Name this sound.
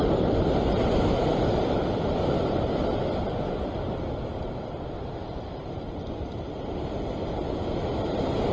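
ocean waves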